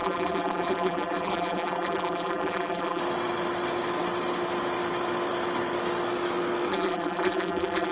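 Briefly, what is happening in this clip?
Horizontal boring mill starting up and running with a steady gear whine, its spindle turning a fly cutter.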